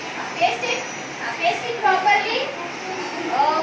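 Young children chattering in high-pitched voices, in short phrases with no clear words.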